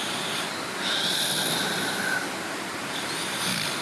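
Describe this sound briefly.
A person snoring: a few separate rasping breaths.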